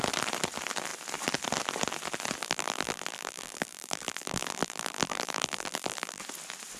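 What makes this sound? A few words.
rain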